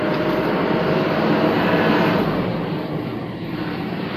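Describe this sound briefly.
The small folding knife blade of a paracord survival bracelet slicing through a sheet of paper.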